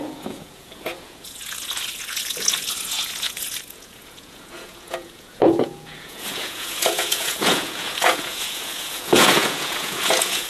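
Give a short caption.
Hands tossing and mixing a heap of shredded cabbage, carrot, herbs and peppers in a large metal basin.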